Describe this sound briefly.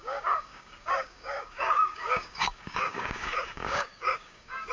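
A pack of harnessed sled dogs (huskies) barking and yipping together in a continuous, overlapping chorus. These are teams staked out on their gang lines, waiting to run.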